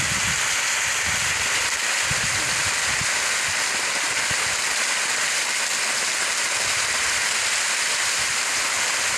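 Steady hiss and spatter of a high-pressure water jet shooting from a submersible pump's discharge pipe and falling onto grass, the pump delivering good pressure.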